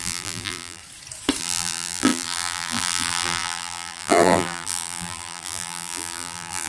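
Morassu fish pieces sizzling as they go into hot coconut-and-spice mixture in a clay pot, with a few knocks of a wooden spatula against the pot, the loudest about four seconds in.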